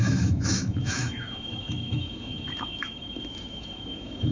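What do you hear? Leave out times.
Close-up chewing of a sticky, sugar-syrup-coated candied orange piece, with wet mouth sounds.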